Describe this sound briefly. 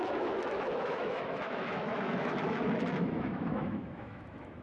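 Loud jet roar of a Mitsubishi F-2 fighter's single F110 turbofan during a banking display pass.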